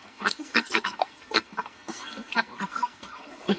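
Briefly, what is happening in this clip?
A flock of domestic poultry, ducks and geese among them, calling from a netted pen: many short, overlapping calls in an irregular stream.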